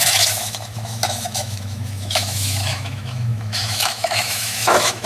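Paper rustling and rubbing as hands handle and turn the pages of a paperback coloring book, with a few soft crisp paper sounds, the loudest about four and a half seconds in. A low steady hum runs underneath.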